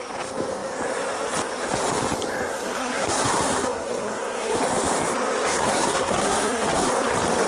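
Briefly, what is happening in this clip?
Honeybees buzzing around an open hive: a steady hum with several pitches.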